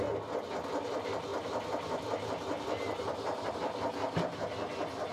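1982 Fiat 440 tractor's diesel engine cranking on its starter motor with the injector lines cracked open, to bleed air from the fuel system. The loud, steady sound starts abruptly just after the beginning.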